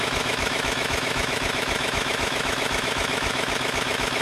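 Electric starter cranking a flathead lawn tractor engine with its spark plug out, powered from a jump pack, for a spark test: a steady fast whirring with rapid, even pulses.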